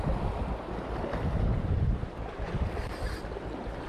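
Wind buffeting the microphone in a fluttering low rumble, over the wash of sea surf against a rocky shore.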